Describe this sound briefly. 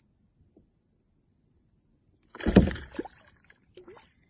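A small hooked bass splashing at the water's surface beside a kayak.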